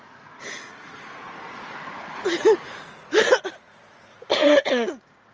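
A car passing on the nearby road, its noise building over a couple of seconds and then fading, with three short, loud vocal outbursts from a person about halfway through.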